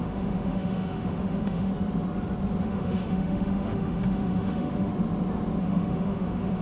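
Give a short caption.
Airbus A319-111 cabin noise beside the wing, with the aircraft on the ground.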